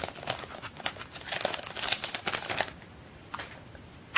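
Clear cellophane wrapper crinkling and tearing as it is peeled off a cardboard photo card pack, for about three seconds. Then it goes quieter, with a couple of light taps near the end.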